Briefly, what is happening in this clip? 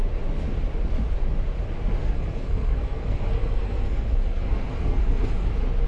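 Moving PKP Intercity passenger train heard from inside the carriage.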